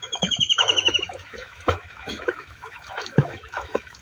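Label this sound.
bird, water splash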